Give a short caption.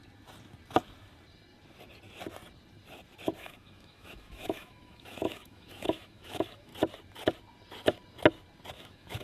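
A knife chopping or cutting food on a board.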